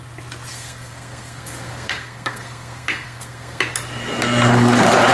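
A few light clicks, then a countertop blender motor starts about four seconds in and runs steadily, blending a creamy sauce of cheese, cream, red pepper and milk.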